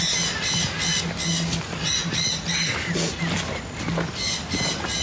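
An animal calling over and over, about three short calls a second. The calls pause for about a second past the middle, then resume.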